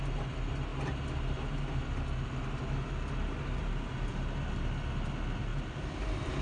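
John Deere 5100-series tractor's diesel engine running steadily as it drives along the road, heard from inside the cab: a constant low drone with road noise.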